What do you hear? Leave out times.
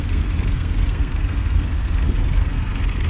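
Low, gusting rumble of wind buffeting the microphone, steady in level throughout.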